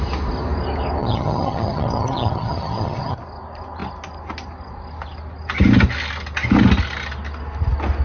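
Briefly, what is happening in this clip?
Villager BC1900S 51.7 cc two-stroke brush cutter engine being pull-started for its first run. Three short pulls on the recoil starter.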